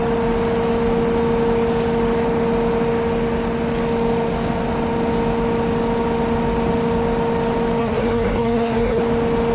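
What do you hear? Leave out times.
Large crawler crane's diesel engine running steadily while hoisting a heavy load: a constant droning hum with a steady pitched tone in it.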